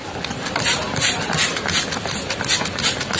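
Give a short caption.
Hand trigger spray bottle misting water onto freshly sown soil in a pot.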